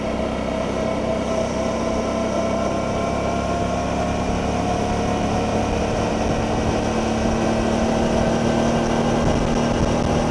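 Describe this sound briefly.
Suzuki DL650 V-Strom's V-twin engine running under way at road speed, heard from on the bike with wind rush over the microphone.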